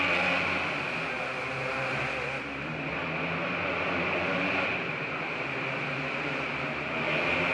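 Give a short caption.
A field of winged outlaw karts racing on an indoor dirt track.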